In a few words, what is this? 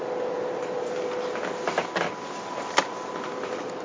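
cat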